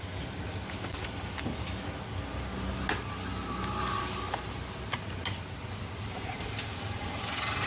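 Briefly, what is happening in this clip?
Scattered light clicks and taps of plastic and metal parts of a photocopier drum unit being handled.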